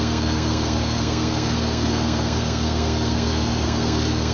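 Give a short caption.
Zlín 42 light aircraft's piston engine and propeller running at a steady, unchanging drone in flight.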